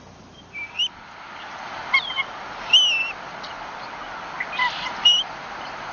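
Bald eagles calling: a few short, high chirping calls, some bending down in pitch, spread about a second apart. The loudest comes about three seconds in. A steady hiss runs underneath.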